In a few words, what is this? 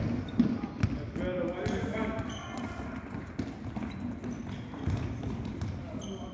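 soccer ball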